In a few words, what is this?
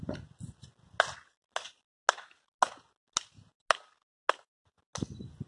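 clapping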